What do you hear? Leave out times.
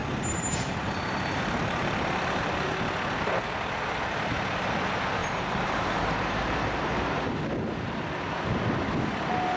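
Fire truck engine running with road traffic noise, a steady rushing sound, as the apparatus pulls out and others approach.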